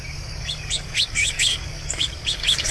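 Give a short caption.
Small songbirds singing in rapid chirping trills, coming in bursts again and again.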